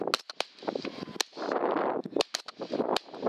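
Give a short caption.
Rapid rifle fire in 7.62x39 from several shooters firing together: around two dozen sharp shots in quick, uneven succession, some close enough to overlap.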